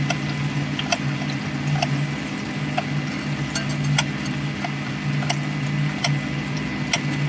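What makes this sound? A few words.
knife on plate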